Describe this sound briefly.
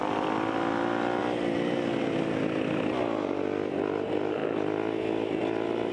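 Motorcycle engines running on the road, their pitch rising and falling over and over as the throttle opens and closes through the gear changes.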